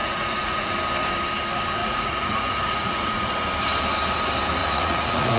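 Steam locomotive moving slowly past, a steady hiss of steam over a low rumble, growing a little louder near the end.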